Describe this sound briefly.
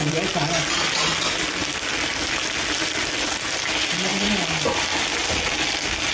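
Beef sizzling as it cooks, a steady crackling hiss, with low voices talking briefly in the background.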